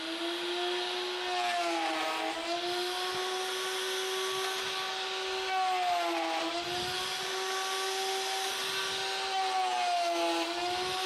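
Table-mounted router coming up to speed, then running steadily with a high whine. Its pitch sags and a cutting noise rises three times as the straight bit cuts the pins of a half-blind dovetail into a board pushed flat across the table.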